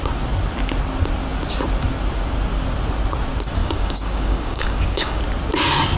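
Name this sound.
clicks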